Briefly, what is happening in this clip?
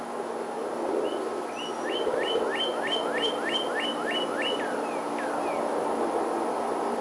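Steady drone of an aircraft engine overhead.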